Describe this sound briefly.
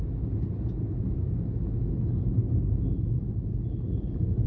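Steady low rumble of a moving road vehicle travelling through traffic.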